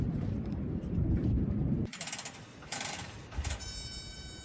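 Low rumbling and thumps at first. Then the knob of a round convection kerosene heater is turned in short ratcheting bursts, followed by a steady high electric buzz from the heater's igniter as it is lit.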